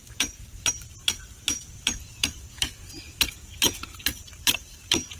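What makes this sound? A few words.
machete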